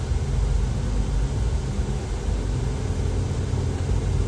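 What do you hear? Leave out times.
Steady low rumble of a car driving slowly along a city street, engine and tyre noise heard from inside the cabin.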